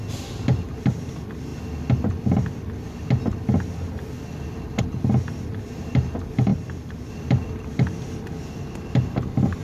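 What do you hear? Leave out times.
Steering column of a 2019 Toyota Rush clicking and knocking as the wheel is turned from lock to lock, over the steady hum of the idling engine.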